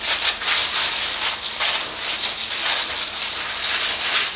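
Soft, irregular rustling and scraping as a knife trims pork shank meat on a stainless steel table, with the butcher's plastic gloves crinkling.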